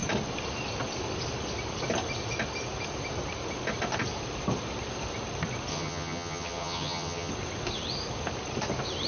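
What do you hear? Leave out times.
Steady, high-pitched insect chorus, with birds giving short falling chirps now and then.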